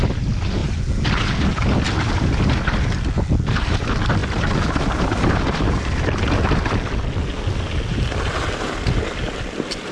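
Wind buffeting the microphone over the rumble and clatter of a downhill mountain bike riding rough trail, with many quick knocks and rattles; it all dies down over the last couple of seconds.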